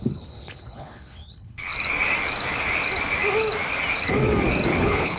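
Frogs croaking in a rhythmic chorus over a steady high buzz, starting abruptly about one and a half seconds in. A regular call repeats about three times a second, with deeper croaks underneath.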